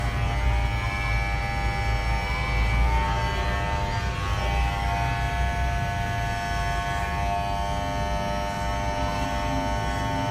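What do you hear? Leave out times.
Electric hair clippers buzzing steadily as they shave a head down close to the scalp.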